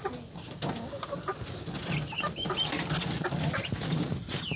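Chickens clucking quietly, low soft clucks mixed with short high chirps and a few faint clicks.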